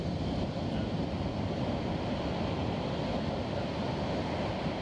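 Ocean surf on the beach, a steady low rushing noise with no pauses.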